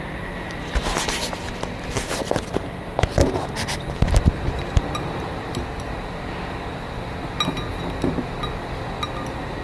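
Scattered clinks and knocks of plates and cutlery at a meal table: a cluster of sharper hits in the first half, then a few light ticks later.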